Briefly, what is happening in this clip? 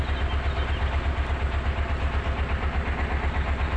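Single-cylinder dompeng diesel water-pump engines running steadily somewhere off in the fields, a low drone with a rapid, even beat, pumping water to irrigate rice paddies in the dry season. A few faint, sharp snaps of dry bamboo litter are heard now and then.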